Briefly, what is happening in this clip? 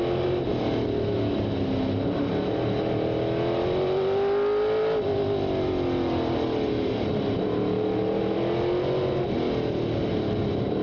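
Figure 8 race car's engine heard from the cockpit, loud and continuous, its pitch climbing on each straight and dropping off sharply as it lifts for the turns, again and again.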